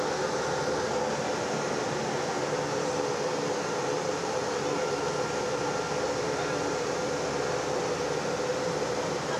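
A small passenger plane's engines running, heard inside the cabin as a loud, steady drone with a steady hum through it.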